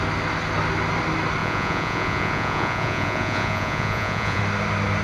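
A steady low mechanical hum over a haze of noise, unchanging throughout.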